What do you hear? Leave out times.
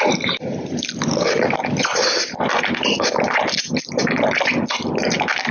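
Wet mouth sounds of sucking and lip smacking on candy, including a hard lollipop on a stick: a quick, irregular run of wet clicks and slurps.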